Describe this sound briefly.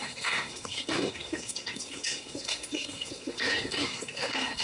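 Metal cookware clinking and knocking on a gas stovetop.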